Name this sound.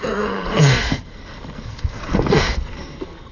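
kayak paddle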